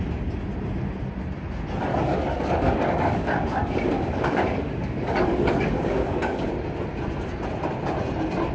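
CSX freight train's centerbeam lumber flatcars rolling past: a steady rumble of steel wheels on the rails. From about one and a half seconds in, it grows louder for a few seconds with clacking as the cars' wheel trucks go by.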